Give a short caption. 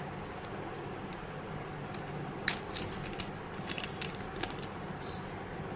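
Small clear zip-lock plastic bag being pinched open and handled: a few light clicks and crackles.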